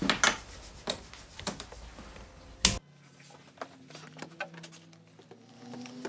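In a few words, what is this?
handling noise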